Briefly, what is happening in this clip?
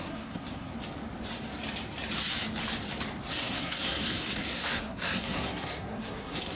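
Wooden shogi pieces dropped from a cloth and clattering onto a wooden shogi board, many times over: the furigoma toss that decides who moves first.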